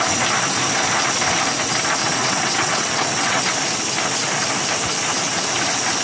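Small geared electric motor of a COMPATT sonar transponder's release mechanism running, driving its big brass gear round. It makes a steady hissing whir with faint fine ticking. This is the release test, which turns the mechanism once until it hits its limit switch.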